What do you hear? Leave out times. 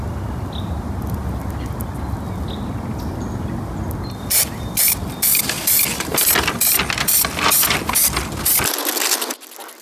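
Aerosol spray paint can in use.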